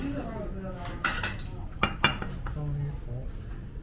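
Ceramic plates and cutlery clinking on a table: a few sharp clinks, about a second in and twice near the middle, with faint voices in the background.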